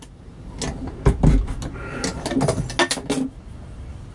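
Hornady Lock-N-Load AP progressive reloading press being cycled through a stroke to seat a .40 S&W bullet in the seater die: metal clicks and knocks from the handle, ram and indexing shellplate, the sharpest knock about one and a half seconds in, followed by a run of lighter metal clicks.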